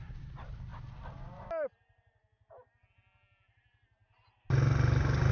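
A flock of sheep bleating in quick succession over a low wind rumble, cut off abruptly about one and a half seconds in. Near the end a quad bike's engine comes in suddenly, loud and steady.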